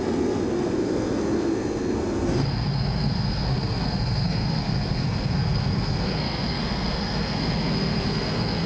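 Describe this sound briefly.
Jet engine noise from an E-3A AWACS aircraft's four turbofans running on the ground, a steady roar.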